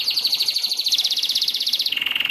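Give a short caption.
Canary singing.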